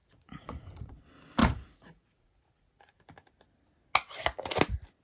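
Short hard plastic clicks and knocks as a clear acrylic stamp is lifted off the Stamparatus and set down on the craft mat: one sharp click about one and a half seconds in, then a quick run of clicks about four seconds in.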